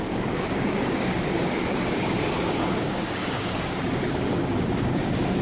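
Sea surf breaking and washing up on a sandy beach, a steady, even rush of waves.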